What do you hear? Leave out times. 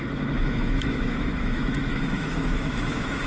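Outboard motor running steadily at trolling speed, with water churning past the hull and wind rumble on the microphone.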